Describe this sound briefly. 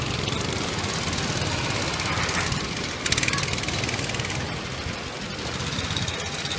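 Go-kart engines running as several karts drive around and past, the drone swelling and easing with the throttle.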